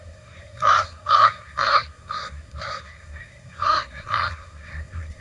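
Crow cawing in a steady series, about two caws a second: five caws, a short pause, then four more.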